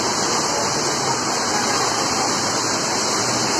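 Heavy rain pouring down as a steady, even rushing hiss.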